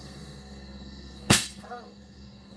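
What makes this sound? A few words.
lawn chair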